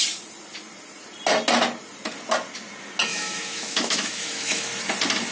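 Granulated sugar poured into water in a metal kadai with a short hiss, then a few sharp knocks and a wooden spatula stirring and scraping the wet sugar against the pan. The sugar is being dissolved in the water to make sugar syrup.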